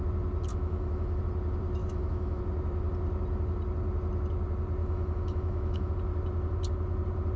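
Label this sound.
truck engine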